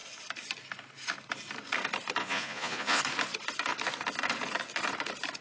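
Hand screwdriver driving a screw back into a car's exterior door handle assembly, making a run of rapid, irregular clicks that gets louder about one and a half seconds in.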